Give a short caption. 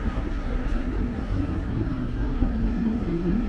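Road traffic under an elevated expressway: a steady low rumble of passing cars.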